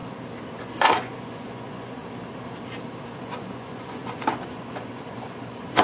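Knocks and clatters of a tray being worked back into place inside a Leica cryostat's chamber: a sharp knock about a second in, a few lighter taps a little past the middle, and another sharp knock near the end, over a steady hum.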